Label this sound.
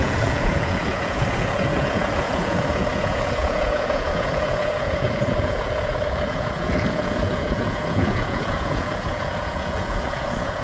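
truck engine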